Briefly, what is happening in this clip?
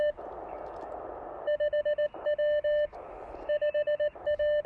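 Morse code from an Elecraft K1 transceiver: a clean, steady mid-pitched tone keyed in dots and dashes from a paddle, spelling out "QRP K1 K1 5W 5W" and "ANT 5M WHIP", with the receiver's band hiss coming back in the pauses between words.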